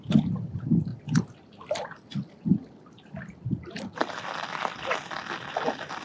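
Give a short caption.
Lake water sloshing and splashing at the shore with scattered drips of light rain.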